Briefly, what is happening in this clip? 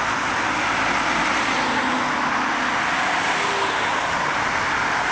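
Steady, continuous road traffic noise with no single vehicle standing out.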